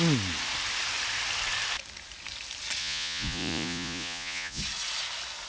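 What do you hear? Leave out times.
Bacon frying on a flat-top griddle.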